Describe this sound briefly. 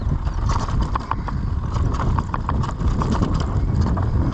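Mountain bike rolling downhill over a bumpy grass-and-dirt trail, its tyres and frame rattling, with heavy wind rumble on the camera microphone.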